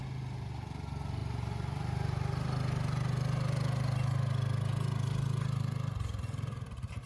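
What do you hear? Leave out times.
A vehicle engine running steadily, settling into a rapid even pulsing before it cuts off abruptly.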